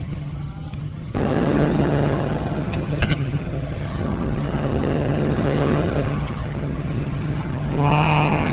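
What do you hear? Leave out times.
Small waves washing onto a sandy beach.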